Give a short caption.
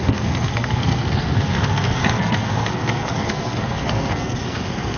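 Model train (a Conrail GP15 diesel model pulling freight cars) running past on its track.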